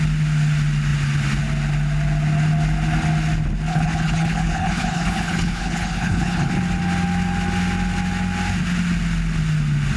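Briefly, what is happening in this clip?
A racing sports car's engine under race load, heard onboard from the open cockpit. It runs at a steady pitch on the straight.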